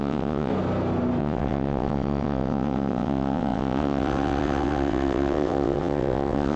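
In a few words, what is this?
race car engine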